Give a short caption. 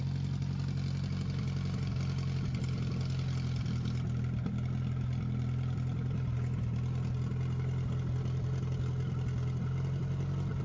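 Opel truck engine idling steadily.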